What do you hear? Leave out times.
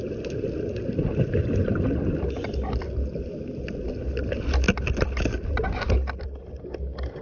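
Underwater sound heard through a dive camera's housing.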